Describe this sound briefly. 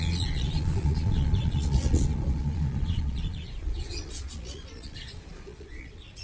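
Domestic highflyer pigeons cooing low, with small birds chirping in the background.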